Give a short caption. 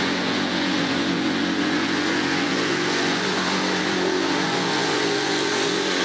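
A mud-bog pickup truck's engine held at high revs as the truck drives through the pit.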